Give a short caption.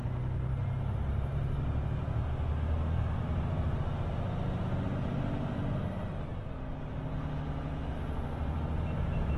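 Road train's diesel engine pulling away and accelerating through the gears, its pitch climbing and dropping back at each shift, heard from inside the cab.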